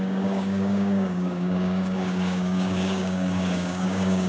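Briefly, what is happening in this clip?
Kawasaki 550 jet ski two-stroke engine in a small jet boat running hard at speed with a steady high-revving note.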